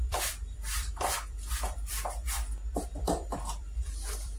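A spoon stirring and scraping through thick cake mixture in a metal mixing bowl, in quick repeated strokes of about two or three a second.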